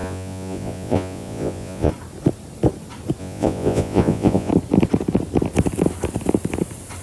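Light, irregular clicking and tapping of a leopard gecko's feet and claws on a clear hard-plastic Nerf magazine, a few scattered taps at first, then quicker, denser pattering from about halfway through.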